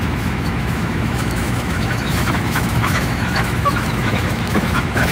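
Standard poodle puppy and an older poodle playing on grass: faint dog panting, with a few short, high whines scattered through the middle and later part.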